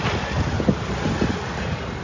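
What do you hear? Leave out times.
Wind buffeting the microphone, with the low rumble of road traffic behind it.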